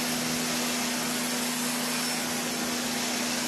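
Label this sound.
pressure washer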